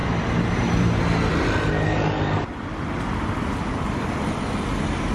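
Road traffic passing on a city street: a steady rumble of car engines and tyres. The sound changes abruptly about two and a half seconds in.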